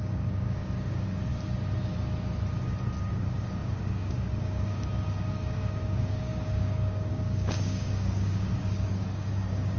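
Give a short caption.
Steady low engine rumble, like motor traffic.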